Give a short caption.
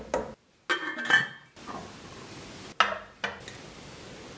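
A few soft knocks.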